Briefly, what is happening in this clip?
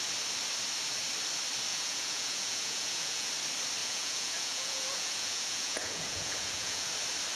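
A waterfall rushes steadily into a rock-walled pool.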